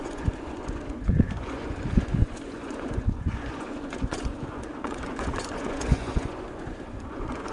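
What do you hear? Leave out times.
Mountain bike riding over a dirt trail: tyres rumbling on the ground and the bike jolting over bumps in many dull thumps, with wind buffeting the camera microphone.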